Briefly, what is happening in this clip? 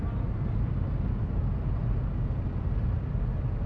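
Outdoor background noise.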